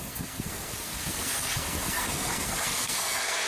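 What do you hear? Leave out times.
Hitachi Class 395 Javelin electric multiple unit passing close at speed, its wheels running over the rails.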